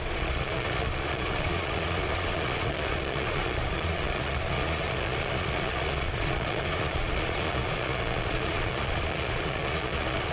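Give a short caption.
McLaren MP4-12C Spider's twin-turbo V8 accelerating hard through a few quick upshifts.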